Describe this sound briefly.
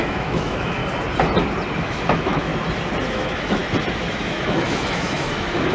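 Passenger coaches of a steam-hauled train rolling slowly past, their wheels clicking over the rail joints.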